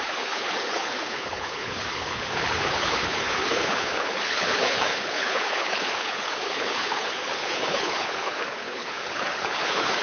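Steady rushing of sea water and waves, swelling and easing, a little louder near the end.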